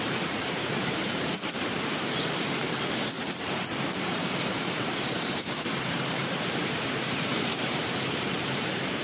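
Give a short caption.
Tropical rainforest ambience.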